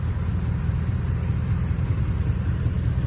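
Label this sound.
diesel engine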